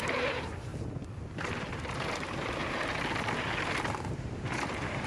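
Wind rushing over an action camera's microphone as a mountain bike descends a dirt jump trail at speed, over the low rumble of tyres on hard-packed dirt. The hiss drops away briefly twice.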